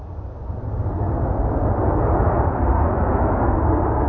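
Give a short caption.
Mitsubishi F-2B fighter jets' F110 turbofan engines running loud and steady on low landing approaches and touch-and-go passes.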